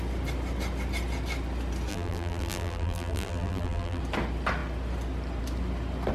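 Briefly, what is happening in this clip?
Scattered clicks and taps of a knife and hands working raw chicken pieces in a plastic bowl, over a steady low hum.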